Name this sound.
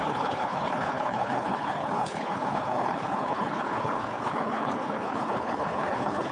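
truck engine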